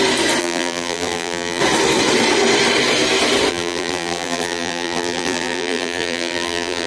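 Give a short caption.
Remote-control toy fire truck's small electric drive motor and gears whirring as it drives.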